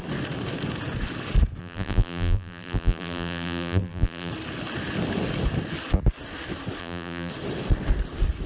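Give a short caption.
Wind buffeting the microphone of a camera on a moving mountain bike, with frequent irregular knocks and jolts as the bike runs over the trail.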